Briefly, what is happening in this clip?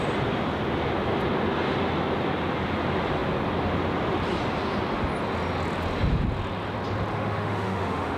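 Jet airliner engines, from a Boeing 757 taxiing onto the runway, running steadily as a loud, even noise.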